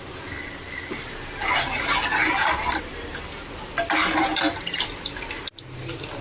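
Steel ladle scraping and clinking against the side of a steel pot while stirring thick soup, in two spells: one about one and a half seconds in, and a sharper one about three and a half seconds in.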